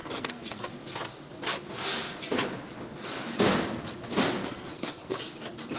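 Irregular scraping and knocking of hand tools on wet cement plaster, with the loudest scrape a little under three and a half seconds in.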